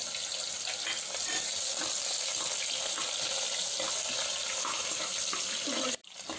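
Sliced onions and green chillies sizzling in hot mustard oil in a pressure cooker, with small pops and the scrape of a stirring spoon. The sound drops out abruptly for a moment about five and a half seconds in and comes back a little quieter.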